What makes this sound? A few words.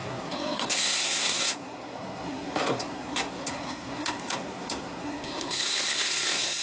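MIG welder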